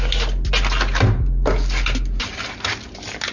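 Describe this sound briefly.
Unboxing handling noise: a cardboard box flap opened and a clear plastic wrapper handled, giving a run of light clicks, scrapes and crinkles.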